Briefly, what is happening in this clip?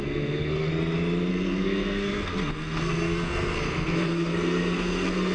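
Triumph Speed Triple's three-cylinder engine heard on board at road speed under loud wind rush.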